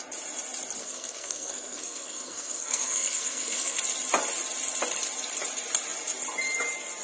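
Chopped garlic and onion sizzling in hot oil in a frying pan, the sizzle starting about half a second in as they go into the pan. A wooden spatula stirs them, knocking against the pan a few times, and a short high beep sounds near the end.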